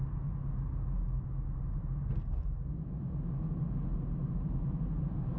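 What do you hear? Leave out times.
A car being driven, heard from inside the cabin: a steady low rumble of engine and tyres on the road, with a few faint clicks.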